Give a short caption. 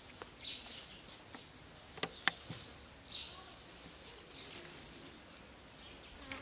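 Outdoor natural ambience of insects buzzing.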